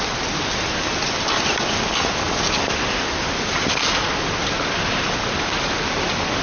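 Footsteps crunching on loose gravel and stones over a steady hiss, with scattered clicks and small scrapes. About halfway through comes the loudest sound, a short clatter as a wire birdcage with a plastic base is set down on the stones.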